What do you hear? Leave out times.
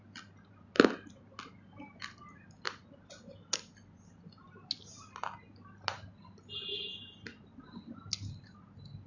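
A person chewing food with the mouth close to the microphone.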